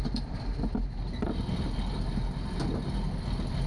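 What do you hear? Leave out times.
Kaiser Jeep M715 military truck on the move, its inline-six engine running steadily under load.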